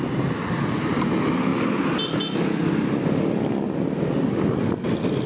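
Riding a motorcycle through city traffic: steady engine, tyre and wind noise, with two short high beeps about one and a half seconds in.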